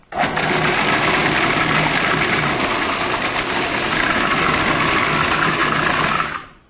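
Food processor with a metal blade running steadily, mincing pancetta and onion to a fine paste. The motor starts about half a second in, runs for about six seconds and winds down near the end, with a short knock at the start and at the end.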